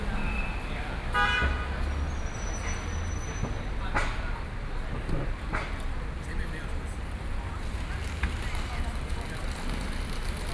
Taibao City, Chiayi County - The square outside the station
The square outside the station, Traffic Sound, Binaural recordings, Zoom H4n+ Soundman OKM II
Chiayi County, Taiwan